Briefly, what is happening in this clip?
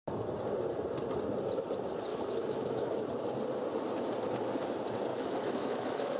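Gauge 1 model train rolling along a garden railway track: a steady rumble of wheels on rails.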